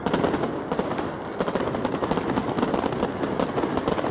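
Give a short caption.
Aerial fireworks display: a continuous, dense crackling and banging of bursting shells.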